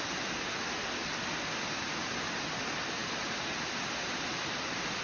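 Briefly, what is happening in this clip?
Steady rush of the Brooks River's flowing water, an even, unbroken wash of noise.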